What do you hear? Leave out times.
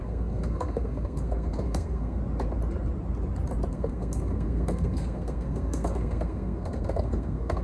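Typing on a laptop keyboard: quick, irregular keystroke clicks over a steady low background hum.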